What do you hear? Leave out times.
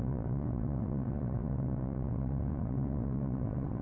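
Steady rumble of a car in motion, heard from inside the cabin: tyre and engine noise with a faint low hum, unchanging throughout.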